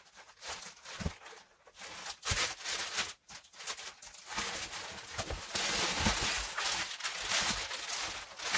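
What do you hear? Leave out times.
Plastic wrapping rustling and crinkling as it is pulled off a cast-iron lathe bed in a cardboard box, with occasional knocks and bumps as the heavy bed is shifted.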